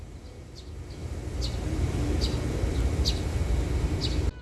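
A low engine-like rumble swells in the background while a bird gives a short, high chirp about once a second, five times in all. The sound cuts off suddenly near the end.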